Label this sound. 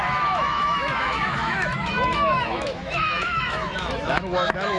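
softball bat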